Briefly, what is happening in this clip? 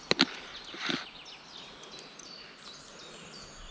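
Songbirds chirping and singing in many short sliding notes.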